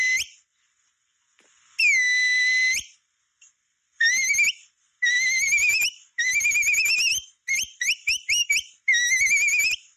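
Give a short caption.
Capybara call whistle (pio) blown in groups of whistled notes to lure capybaras.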